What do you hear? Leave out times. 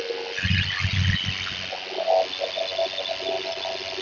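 Small two-stroke paramotor engine buzzing.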